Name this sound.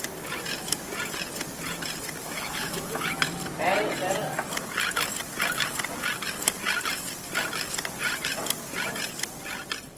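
clicking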